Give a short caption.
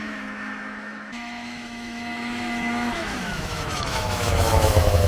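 Arctic Cat 370 snowmobile's two-stroke engine running at a steady pitch as the sled rides off down the trail.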